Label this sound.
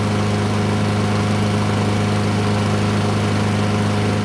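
lawn mower engine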